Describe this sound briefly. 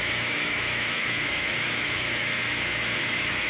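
Ice plant machinery running: a steady, loud rushing noise that does not change.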